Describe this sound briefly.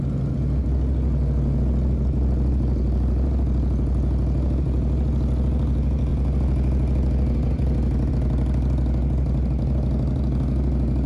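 Indian Scout Bobber Twenty's liquid-cooled 1133 cc V-twin idling steadily through Vance & Hines mufflers, loud and even throughout.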